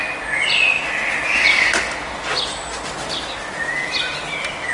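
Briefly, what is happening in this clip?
Birds calling in short, repeated chirps and chatter over a faint outdoor background.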